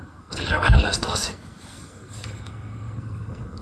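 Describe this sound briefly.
Hushed whispering from a person close to the microphone, in short stretches with pauses between.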